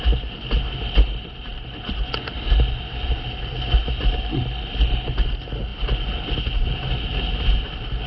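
A windsurf board planing through choppy water: wind buffeting and water rushing past, with the hull slapping and knocking on the chop many times. A steady high whine runs underneath.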